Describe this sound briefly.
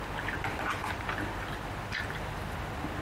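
A person chewing a sticky mango ginger chew, with soft, irregular clicks and smacks from the mouth.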